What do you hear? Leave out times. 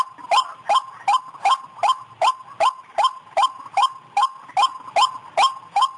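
White-breasted waterhen (ruak-ruak) calling.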